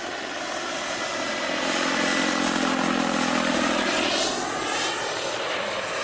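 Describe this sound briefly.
Turbine-powered large-scale RC model helicopter (H120 / EC120 Colibri) flying: a continuous high turbine whine over rotor noise.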